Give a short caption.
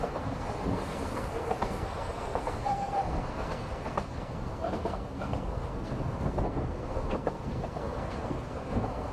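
Narrow-gauge steam train running on the rails, heard from inside an open-sided carriage: a steady, loud rumble and rattle of wheels and carriage.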